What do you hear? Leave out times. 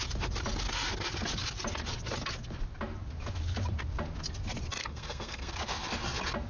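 Model-building bench work on a wooden rib wing: scattered light clicks, taps and scraping as small parts are handled and cut.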